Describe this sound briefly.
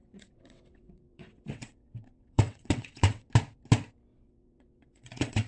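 A Dyson vacuum's dust bin being emptied: sharp clicks and knocks as it is tapped and shaken.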